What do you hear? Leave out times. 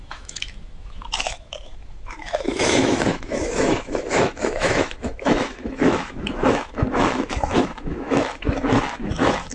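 Hard frozen ice being bitten and chewed close to a clip-on microphone: crisp crunches in quick succession. After a few quieter clicks.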